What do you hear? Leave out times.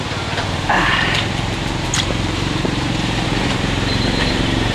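Steady rumble of wind on the microphone and tyre noise from a mountain bike rolling along a paved road.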